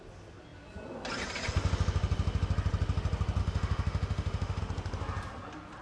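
The old-model Yamaha NMax 155 scooter's single-cylinder engine is started on its conventional electric starter, without the Smart Motor Generator, about a second in. It then idles with a fast, even beat before dying away near the end.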